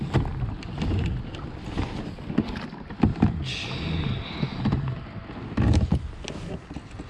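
Handling noise from an angler fighting a bass from a plastic kayak: the fishing reel being cranked, with many sharp clicks and knocks on the rod and hull, and a short hiss about four seconds in.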